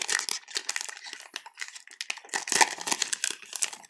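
Foil wrapper of a basketball trading card pack crinkling and tearing as gloved hands open it, a dense run of irregular crackles.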